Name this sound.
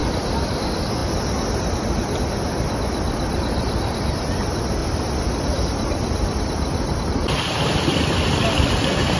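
insects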